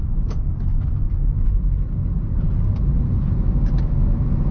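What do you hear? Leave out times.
Honda Civic 1.8 i-VTEC four-cylinder car on the move: a steady low rumble of engine and road noise.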